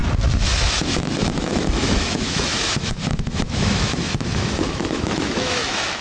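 Fireworks display: aerial shells and ground-fired effects going off in a rapid run of bangs, with dense crackling for much of the time.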